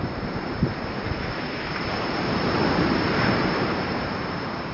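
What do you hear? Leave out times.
Ocean surf: small waves breaking and washing in.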